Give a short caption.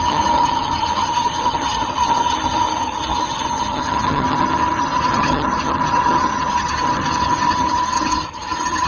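Wood lathe running with a steady whine while a hand-held gouge cuts into the spinning wooden workpiece.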